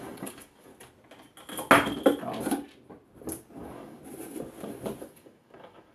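Knocking and rattling of a plastic auxiliary handle and clamp being fitted onto a hedge trimmer's aluminium shaft, with a louder clatter about two seconds in and a sharp click about three and a half seconds in.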